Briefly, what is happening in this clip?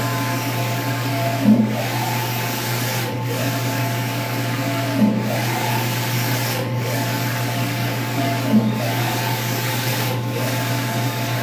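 Wide-format inkjet printer with an XP600 printhead printing uni-directionally: the carriage motor whines up and down as the head sweeps across.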